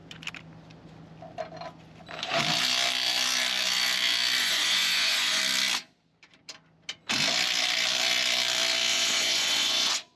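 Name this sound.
impact driver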